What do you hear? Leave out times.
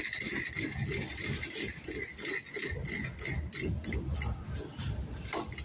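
Metal clicking and clinking of a wrench as it backs a nut off the threaded bar used to press in a shock absorber's lower bush.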